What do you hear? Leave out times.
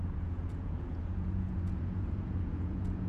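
Steady low engine rumble from motor vehicles, its pitch drifting slightly, with faint light ticks over it.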